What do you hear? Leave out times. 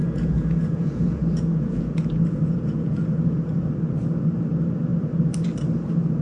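Steady low hum throughout, with scattered small metallic clicks and taps from a screwdriver and small parts being handled while a small FPV drone is worked on at the bench, a few of them in quick clusters.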